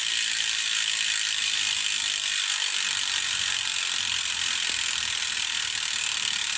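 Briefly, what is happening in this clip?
KT DHF412 rear hub's freehub pawls buzzing as the freely spinning rear wheel coasts, a loud, continuous ratcheting whose pitch slowly falls as the wheel loses speed.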